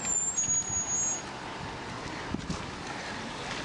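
Road traffic noise of cars and buses in a parking lot: a steady rumble and hiss, with a faint high-pitched squeal in the first second or so.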